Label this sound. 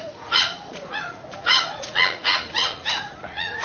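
dog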